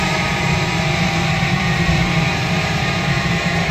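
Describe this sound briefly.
Camera quadcopter drone's propellers humming steadily in flight.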